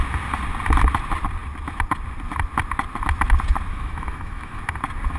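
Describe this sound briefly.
Mountain bike ridden fast down a leaf-covered dirt trail: a steady rumble of knobbly tyres on the ground with frequent knocks and rattles as the bike and its head- or bar-mounted camera jolt over bumps.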